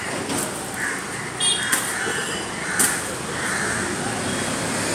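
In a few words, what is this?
crow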